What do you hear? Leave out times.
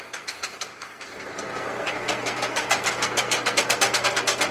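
Log winch drum paying out steel cable as it is pulled off by hand, its ratchet clicking.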